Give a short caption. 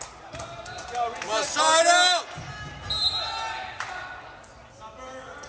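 Indoor volleyball play in an echoing school gym.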